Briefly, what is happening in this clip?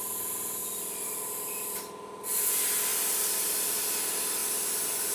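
CNC plasma table cutting steel plate.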